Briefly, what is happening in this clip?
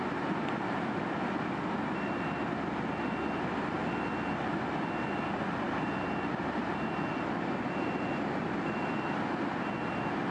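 Steady rushing noise of an airliner cabin in flight, from the jet engines and airflow at cruise.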